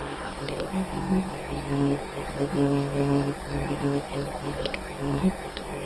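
Steady electrical hum from a police radio dispatch recording between transmissions. It is a stack of low tones with a few faint ticks.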